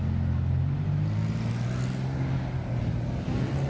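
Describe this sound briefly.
Meyers Manx dune buggy's engine revving as the car pulls away.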